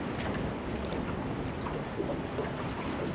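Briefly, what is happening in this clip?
Steady rush of river water and wind around a small fishing boat's hull, with a few sharp knocks.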